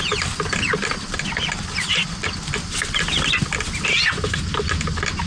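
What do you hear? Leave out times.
A flock of Cornish Cross broiler chickens making short calls throughout.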